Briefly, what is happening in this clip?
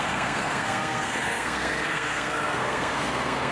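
City road traffic: a steady wash of cars passing.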